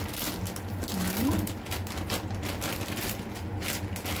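Plastic bag crinkling and rustling in a quick run of crackles as ground fish paste is squeezed out of it into a stainless steel bowl.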